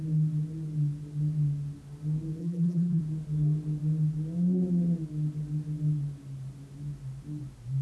Mateckiego street, corridor - wind through sliding door slit
wind gushing through a small slit. rumble of a window in the room. some sound of construction nearby. (roland r-07)
Poznań, Poland, 14 May 2019